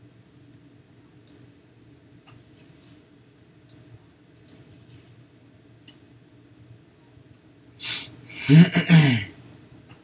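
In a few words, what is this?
mouse click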